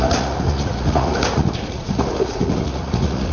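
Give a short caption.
Hoofbeats of a paint horse cantering loose on the dirt footing of an indoor arena, a string of low thuds.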